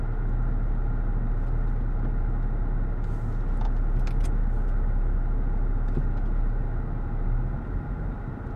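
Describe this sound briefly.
Steady, low, muffled rumble of an SUV's engine and tyres as it drives slowly up a dirt trail, heard from inside the cabin.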